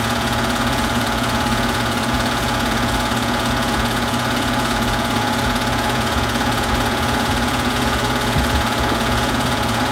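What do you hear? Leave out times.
Super 8 film projector running steadily: a constant mechanical motor hum and whirr.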